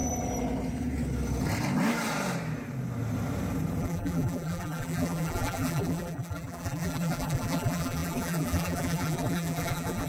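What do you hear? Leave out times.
Classic cars rolling past slowly with engines running.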